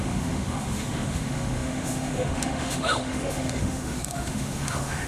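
Metra diesel-hauled commuter train standing at the platform, giving a steady low engine hum.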